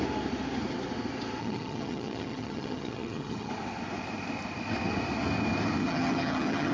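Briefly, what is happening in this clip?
Off-road vehicle engine running under load in the mud.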